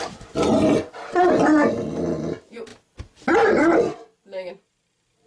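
Large mastiff-type dog growling and grumbling in a string of drawn-out vocal bursts, the loudest about three and a half seconds in. It is resisting being told to get off the bed.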